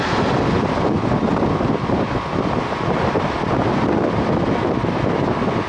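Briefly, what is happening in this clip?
Wind buffeting the microphone on the deck of a ship under way, over a steady low hum and the wash of the sea.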